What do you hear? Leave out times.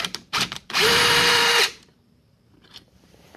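Cordless drill-driver backing screws out of a uPVC door handle's faceplate.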